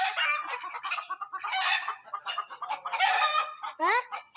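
Backyard chickens clucking and squawking loudly, call after call with hardly a break, and a rising call about four seconds in.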